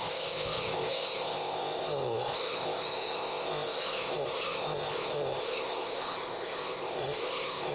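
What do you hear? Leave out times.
Two-stroke chainsaw running under load as it cuts low through a dead maple's trunk. The engine's pitch keeps dipping as the chain bites into the wood and picking back up, without a pause.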